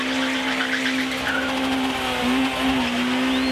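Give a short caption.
Car engine held at steady high revs as the car spins in circles, its tyres spinning on the tarmac.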